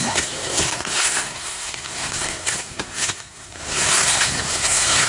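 Hounds scuffling with a raccoon in dry leaf litter: rustling and crackling of leaves and brush, with a few short animal vocal sounds.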